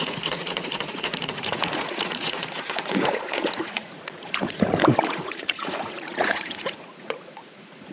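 Water splashing and sloshing as a hooked smallmouth bass thrashes at the surface while being reeled in and netted, with scattered sharp splashes that grow fainter in the second half.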